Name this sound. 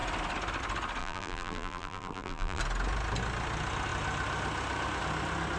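vehicle engine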